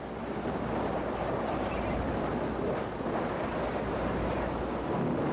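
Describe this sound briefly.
Wind buffeting the microphone on the deck of a car ferry under way, over the steady rush of the sea churned along the hull. The noise swells and dips but never stops.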